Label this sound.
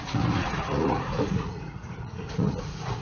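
pouring water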